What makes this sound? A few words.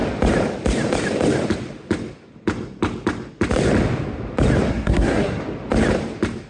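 fireworks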